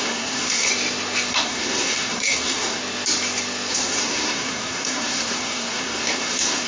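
Table knife cutting air dry clay around the rim of an upturned ceramic mug: faint, scattered clicks as the blade knocks against the mug and the board.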